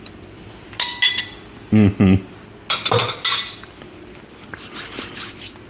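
Metal spoon clinking against a ceramic bowl: two ringing clinks about half a second in and a quick cluster of three or four more about two and a half seconds in. Between them, two short hummed "mm" sounds from a man tasting the ice cream.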